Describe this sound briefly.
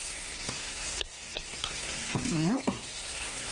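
Marinated chicken cubes sizzling steadily as they fry in hot oil in a pan. They are stirred with a wooden spatula, which scrapes against the pan a couple of times.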